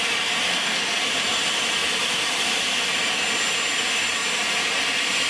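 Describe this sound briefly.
The GE CF34-10E7 turbofan engines of an Embraer 195 running at low power as the jet taxis slowly up to its stand: a loud, steady jet whine and rush that holds unchanged throughout.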